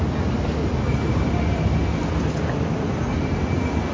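Outdoor city street ambience: a steady low rumble, heavy in the bass, with no clear voices or distinct events.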